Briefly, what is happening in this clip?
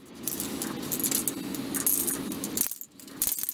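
Aerosol spray-paint can hissing in long passes with short breaks between them, and the can's mixing ball rattling.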